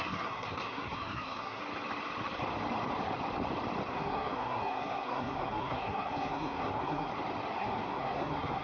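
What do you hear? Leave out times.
Passenger train running along the track, heard from an open coach window: a steady rumble of wheels on the rails with rushing air and some wheel clatter.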